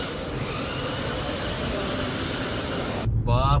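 Steady background hum of a large indoor shopping-mall space. After about three seconds it cuts suddenly to the low road and engine rumble inside a moving car's cabin, with a man starting to speak.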